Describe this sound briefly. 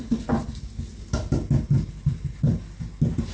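Hands patting and pressing a thin sheet of dough flat against a countertop: clusters of quick, soft, dull thumps, with short quieter pauses between them.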